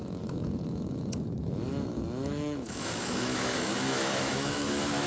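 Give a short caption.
Model airplane's two-stroke glow engine on a SIG Kadet LT-40, being spun with an electric starter and running on a rich break-in setting.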